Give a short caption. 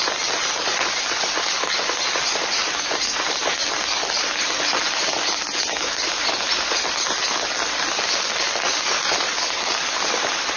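Steady rain, a dense, even hiss of drops with a few louder single drops now and then.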